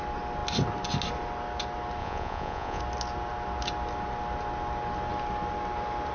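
Scattered light clicks and ticks of wiring and hand tools being handled at an air handler's control wiring, mostly in the first four seconds, over a steady hum with a few steady tones.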